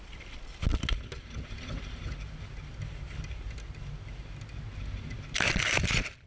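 Air Hogs foam RC airplane in flight, heard from a GoPro mounted on it: a steady low hum of its small electric motor and propeller with rushing air, after a sharp knock about a second in. Near the end a loud jumbled clatter as the plane crashes into the grass, then the sound cuts off.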